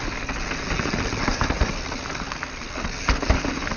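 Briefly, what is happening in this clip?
Mountain bike rolling fast down a dirt and stony trail: the tyres crunch over the ground and the bike rattles with many small clicks and knocks.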